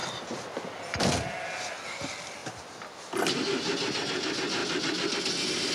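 A vehicle door slams shut about half a second in. Then a Land Rover Defender's diesel engine starts suddenly about halfway through and settles into a steady idle.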